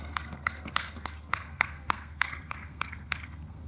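Running footsteps of a runner in running shoes on asphalt, about three strides a second, passing close and fading away near the end.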